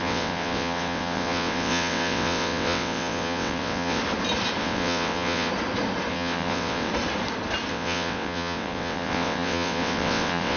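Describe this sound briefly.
Freight train wagons rolling past on steel rails: a steady rumble of wheels with the clickety-clack of wheelsets crossing the rail joints.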